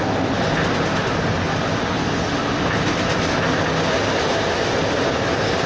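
Moving train heard from inside the carriage: a steady running rumble with a low hum and a few faint clicks of the wheels over the rail joints.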